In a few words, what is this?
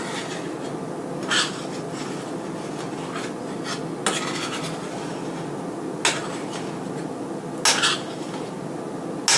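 spoon and pan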